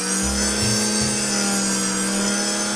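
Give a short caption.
Dremel rotary tool running through its flexible shaft.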